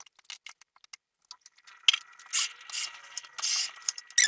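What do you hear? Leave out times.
Hands arranging a whole fish, sliced mushrooms and herbs in a glass baking dish.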